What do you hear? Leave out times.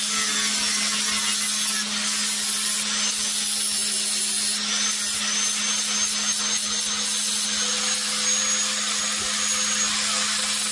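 Electric angle grinder running continuously, grinding a weld flush on a steel mower deck's wheel-bolt mount. A steady motor whine that dips in pitch again and again as the disc bears on the metal.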